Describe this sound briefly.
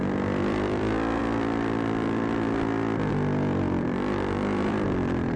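Dirt bike engine running under way, its pitch rising and falling again and again as the throttle opens and closes through the gears.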